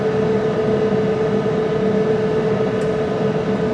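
Cooling fan of an OUPES 1200 W LiFePO4 portable power station running: a steady whir with a constant hum-like tone, like a loud computer fan but not loud.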